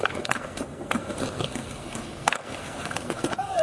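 Skateboard wheels rolling on concrete, with repeated sharp clacks of boards hitting the ground scattered throughout. A voice calls out near the end.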